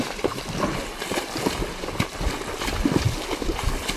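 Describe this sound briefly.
Horses' hooves splashing as they wade through a shallow stream, an irregular run of splashes and knocks.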